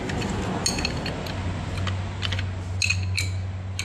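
Sharp metal clinks of a ring spanner on a Scania diesel engine's timing-gear nut as the gears are turned by hand, bringing the injection pump round to find its timing. A steady low hum starts about one and a half seconds in.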